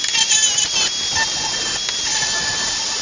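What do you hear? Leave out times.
DeWalt angle grinder running with its disc against small steel pieces.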